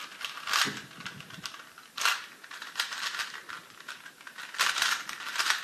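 4x4 Rubik's cube being turned quickly by hand, its plastic layers clicking and clacking in irregular bursts during the final-layer permutation (PLL) that finishes the solve.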